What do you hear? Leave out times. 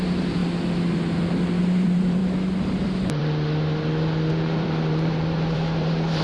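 Yamaha WaveRunner jet ski running at speed: a steady engine drone over rushing wind and water spray.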